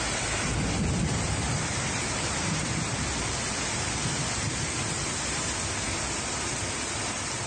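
Heavy rain pouring steadily onto a road, a loud even hiss, with a low rumble about half a second in.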